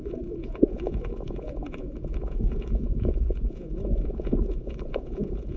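Muffled sound through a submerged camera's housing: a steady low rumble of water, with indistinct voices faintly coming through and a scatter of faint clicks.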